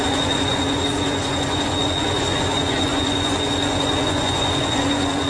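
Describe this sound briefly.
Diesel engine of a green heritage diesel multiple unit, unit 1001, idling while it stands at the platform: a steady low throb with a constant high-pitched whine over it.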